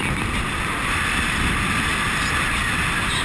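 Steady rush of airflow buffeting the microphone of a camera mounted on a paraglider in flight.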